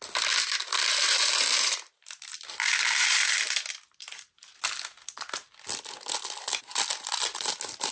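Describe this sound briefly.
A cardboard toy box handled with knocks and scraping.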